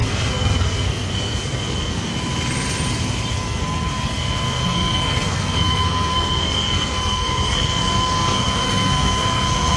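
Vehicle engines idling steadily: a low rumble with a constant high-pitched whine over it.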